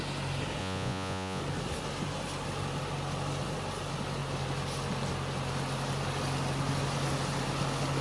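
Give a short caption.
Kubota M6040SU tractor's four-cylinder diesel engine running steadily under load as the tractor pushes through deep mud, with mud and water churning around its tyres.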